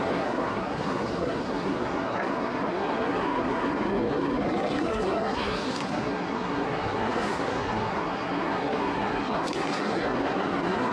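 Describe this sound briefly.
Shallow river rushing over a rocky bed: a steady wash of running water, with a few brief clicks scattered through.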